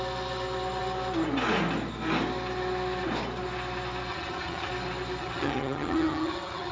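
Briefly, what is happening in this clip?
Stepper motors driving a CNC plasma table's gantry whine through a cutting path with the torch off.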